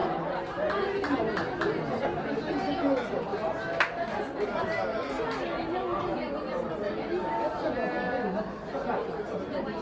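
Several voices talking and calling over one another as indistinct chatter, with a single sharp knock about three and a half seconds in.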